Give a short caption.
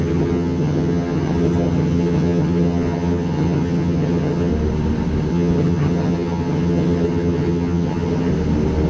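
Twin Pratt & Whitney PT6A turboprop engines of a Beechcraft King Air A100 running steadily, heard from inside the cockpit as a loud, even propeller and engine drone.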